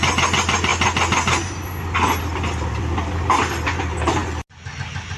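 Hydraulic breaker on a wheeled excavator hammering broken concrete, rapid even blows at about eight a second, over the machine's steady diesel engine. The hammering stops about one and a half seconds in while the engine keeps running, and the sound cuts off suddenly near the end.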